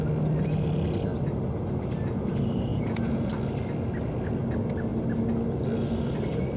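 Small birds chirping faintly in the background: short, high notes repeated every second or so, over a faint low hum, with a single sharp click about three seconds in.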